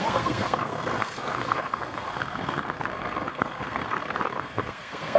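Steam-hauled passenger train running past with a steady rushing rumble. About five seconds in, a loud, multi-note train whistle starts, several tones sounding together as a chord.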